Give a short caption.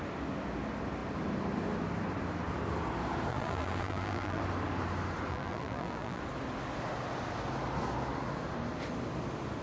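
Road traffic on a busy multi-lane city avenue: a steady rush of passing cars that swells and eases as vehicles go by.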